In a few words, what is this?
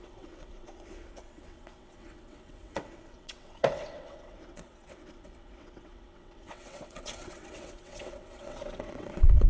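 freezer frost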